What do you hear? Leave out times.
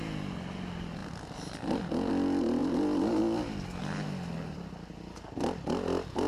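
Honda CRF250R's single-cylinder four-stroke engine revving hard and easing off again and again while being ridden, its pitch climbing in each gear and dropping with each shift or throttle closing.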